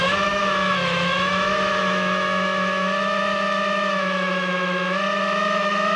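FPV quadcopter's brushless motors and propellers whining steadily, heard from on board the drone; the pitch wavers slightly with throttle and steps up a little about four and a half seconds in.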